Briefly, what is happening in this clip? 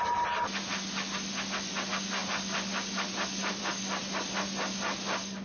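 Gravity-feed airbrush hissing as compressed air sprays paint, pulsing rapidly and evenly.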